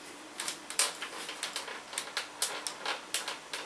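About a dozen irregular sharp plastic clicks and taps as fingers work the latch button and its lock slider on the lid of a closed Samsung GT8000-series laptop. The lid stays shut.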